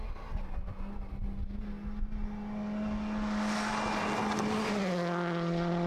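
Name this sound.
rally car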